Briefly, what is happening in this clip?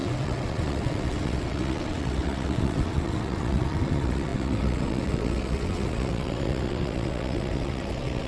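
Scania P truck's diesel engine idling steadily.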